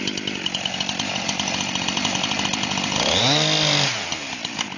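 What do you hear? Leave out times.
Husqvarna 346XP two-stroke chainsaw cutting into a seasoned birch log, running steadily under load.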